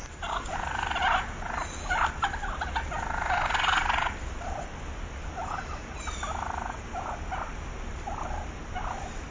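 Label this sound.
turkey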